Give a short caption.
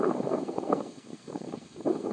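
Distant rifle shot from a Savage Model 12 in 6.5 Creedmoor, heard from over 400 yards away.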